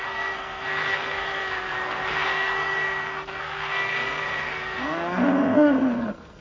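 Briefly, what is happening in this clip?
Milking machine running in a milking parlour, a steady hum with a hiss of air and milk through the lines.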